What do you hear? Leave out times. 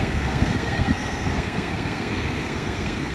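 Steady low rumble of a distant airliner's engines at take-off power, blended with road traffic and wind on the microphone.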